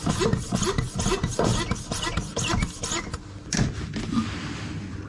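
Hands handling brake-bleeding gear: a plastic brake-fluid bottle and bleeder hose fittings rubbing, scraping and clicking in an irregular run, with one sharper click a little under three and a half seconds in.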